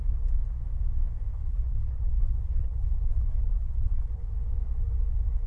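Cabin noise of a Beechcraft G58 Baron rolling out on the runway after landing, its two Continental IO-550 engines and propellers at low power: a steady low drone with a faint steady hum above it.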